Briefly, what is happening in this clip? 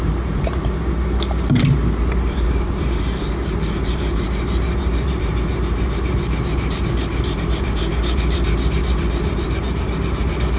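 Steel knife blade, a Ganzo folder in 440C, being worked back and forth on a Nubatama Ume extra-hard 1000-grit whetstone.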